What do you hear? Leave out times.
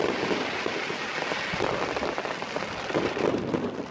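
Aerial fireworks bursting in a continuous display: repeated bangs and dense crackling run on with no real pause.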